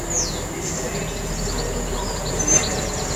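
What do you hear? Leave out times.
Small birds chirping in short, high calls a few times, over a faint, low, steady background rumble.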